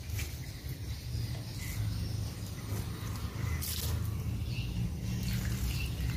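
Water poured from a plastic dipper splashing faintly onto aglaonema leaves and potting soil, rinsing dish soap off the leaves, with a brief sharper splash about three and a half seconds in. A low steady rumble runs underneath.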